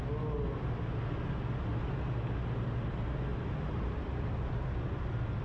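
Motor scooters and motorcycles running in a steady low rumble inside a road underpass, heard from among the traffic.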